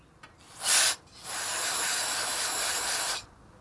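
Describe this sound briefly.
Aerosol carburetor cleaner sprayed onto a carburetor's float bowl parts.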